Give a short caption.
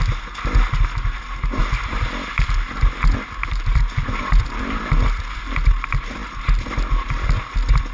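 KTM enduro motorcycle ridden through deep mud and puddles: the engine running and revving, with water and mud splashing and frequent knocks and thumps from the rough track.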